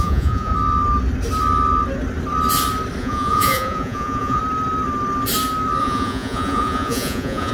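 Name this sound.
backup alarm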